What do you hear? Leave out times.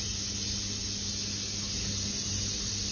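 Fine Art FA-180X airbrush with a 0.3 mm nozzle spraying acrylic paint thinned 1:1 at about 1 bar: a steady high hiss of air and paint.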